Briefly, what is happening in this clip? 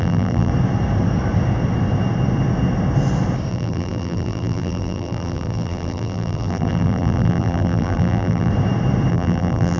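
Airport aircraft noise.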